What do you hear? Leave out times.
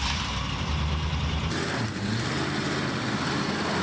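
Engine of a 1993 Dodge B350 van running, loud and close, its note shifting a few times.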